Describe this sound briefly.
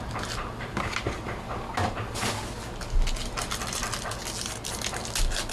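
Sealed trading-card packs being torn open by hand: plastic wrappers ripping and crinkling, with scattered light clicks as cards are handled.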